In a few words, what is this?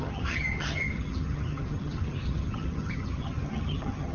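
birds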